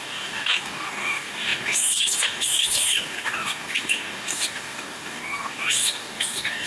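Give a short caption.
Short high chirps and squeaky calls from small animals, scattered throughout.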